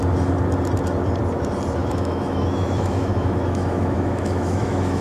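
A motor vehicle running steadily: a continuous low engine hum with road noise.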